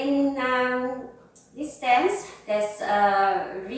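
A woman speaking in short phrases, no other sound standing out.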